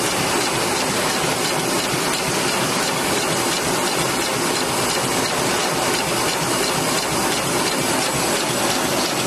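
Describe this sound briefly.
Automatic desiccant packing machine running at steady speed: an even, continuous mechanical clatter over a hiss.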